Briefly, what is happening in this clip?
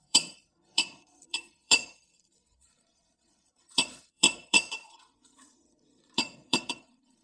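A knife slicing silken tofu gives several sharp clinks on a ceramic plate, in small groups.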